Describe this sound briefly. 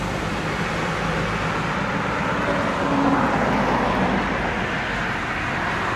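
ED9M commuter electric multiple-unit train running along the track: a steady rumble and hiss of wheels on rail with a low electric hum.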